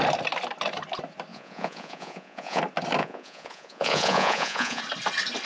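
Water splashing and pouring between a plastic water jug and a boat's freshwater tank through its open inspection hatch. It comes in uneven splashes at first, then a louder rush of water a little over three and a half seconds in that slowly dies away.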